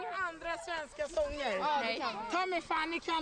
Fisksätra, Svartkärrsstigen - Nuit de Walpurgis - Chants
Les filles chantent.
Stockholms län, Svealand, Sverige, 30 April, 21:44